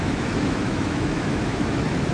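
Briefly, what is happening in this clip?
Churning wake of a Nimitz-class aircraft carrier under way at speed: a loud, steady rush of foaming water stirred up by the ship's propellers.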